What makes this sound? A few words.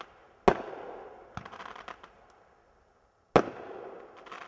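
fireworks cake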